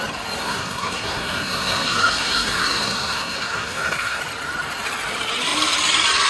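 Electric motor and gears of a radio-controlled scale crawler whining steadily as it crawls, growing a little louder near the end.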